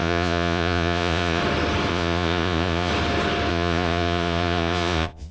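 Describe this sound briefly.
Concrete mixer truck running steadily while it discharges concrete down its chute.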